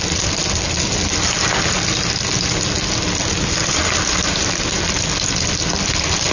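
Shami kabab patties of ground mince shallow-frying in hot oil in a pan, while more patties are laid into the oil: a steady sizzle with scattered sharp pops and crackles.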